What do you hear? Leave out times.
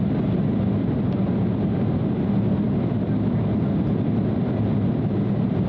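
Steady cabin drone of an Embraer 175 in flight, heard from a seat over the wing: the hum of its two GE CF34-8E turbofans blended with airflow rush, deep and unchanging.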